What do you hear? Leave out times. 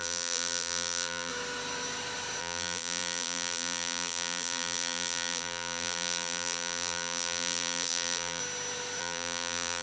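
Motor-driven sanding drum running with a steady whine, and the hiss of abrasive on wood rising and falling as a wooden cricket bat is pressed against the spinning drum and worked along it.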